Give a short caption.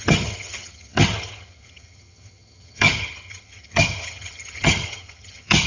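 Freshly sharpened axe chopping into a fallen tree trunk.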